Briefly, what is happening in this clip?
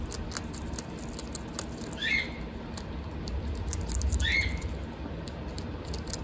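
An albino mink crunching dry kibble: quick, irregular crisp clicks of chewing, in runs.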